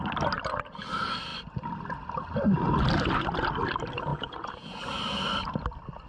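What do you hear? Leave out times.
Scuba diver breathing through a regulator underwater.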